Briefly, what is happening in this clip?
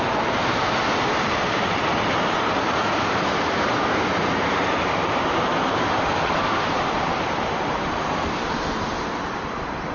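Jet engine noise of a Boeing 787-8 Dreamliner during its landing roll-out on a wet runway.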